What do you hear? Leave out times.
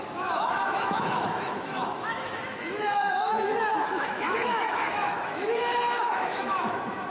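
Several voices shouting and calling out over one another across a football pitch during play.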